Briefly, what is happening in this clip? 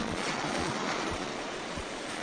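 Sea surf breaking on a sandy beach.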